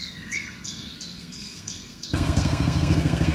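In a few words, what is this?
motorcycle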